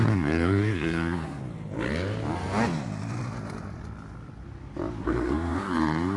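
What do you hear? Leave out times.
Motocross bike engines revving up and easing off again and again, their pitch sliding up and down as the riders take the ruts and jumps.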